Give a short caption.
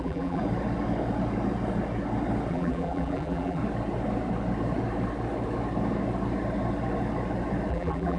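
Steady low engine rumble with a droning hum that holds constant throughout; no bird calls stand out.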